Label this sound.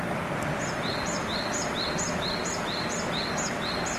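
bird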